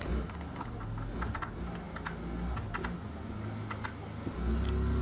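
Light, irregular metal clicks and taps of a spanner fitting and tightening a motorcycle chain guard's mounting nuts. A low rumble runs underneath and swells about four and a half seconds in.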